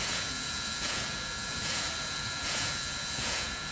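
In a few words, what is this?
steam locomotive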